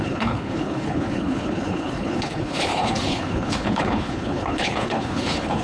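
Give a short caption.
Metal tongs clicking and knocking against an iron tawa as a roti is pressed and turned, a dozen or so separate taps over a steady hiss.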